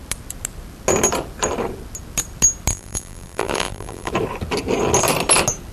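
Old metal keys and a metal curtain ring clinking against each other in the hands: a series of short, sharp metallic tinks, some ringing briefly and high, with rustling handling noise between them. The pieces are being tried for how they ring, as parts for a wind chime.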